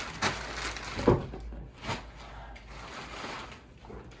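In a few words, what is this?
wrapping paper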